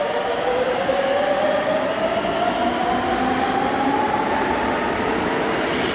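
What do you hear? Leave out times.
Madrid Metro electric train pulling out of the station: the traction motors' whine rises steadily in pitch as it gathers speed, over a growing rumble of wheels on rail.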